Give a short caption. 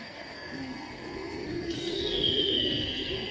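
Frogs croaking in a chorus, with short calls overlapping throughout. High chirps come in quick sets of three several times, over a steady high tone.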